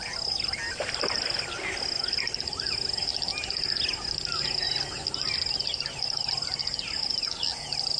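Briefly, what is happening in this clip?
Waterhole bush ambience: a steady high-pitched insect trill with many short bird and frog calls over it.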